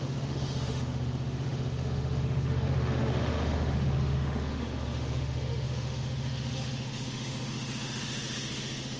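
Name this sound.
diesel train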